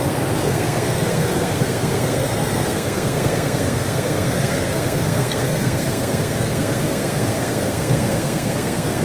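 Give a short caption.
Shallow rocky river rushing and splashing over boulders in small cascades, a steady full rush of whitewater with no let-up.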